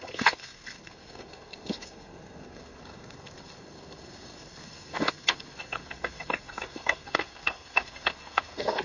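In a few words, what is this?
cider press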